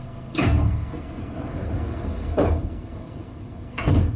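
Sliding passenger doors of a Seibu 4000 series train closing, heard from inside the car: a sudden start about half a second in, a knock in the middle, and the loudest thud near the end as the doors shut.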